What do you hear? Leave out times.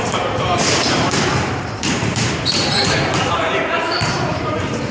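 Basketballs being dribbled on a hardwood gym floor, repeated bounces echoing in a large hall, with voices in the background.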